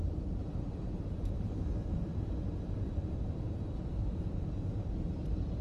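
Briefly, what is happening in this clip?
Steady cabin noise inside a jet airliner on its landing approach: a constant low rumble of engines and rushing air, without any break.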